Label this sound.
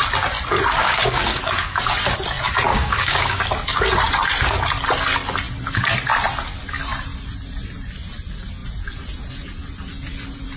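water splashing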